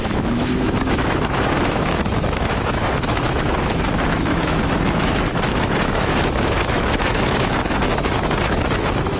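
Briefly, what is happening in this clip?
Yamaha EX Sport WaveRunner's 1049 cc three-cylinder four-stroke TR-1 engine running under way.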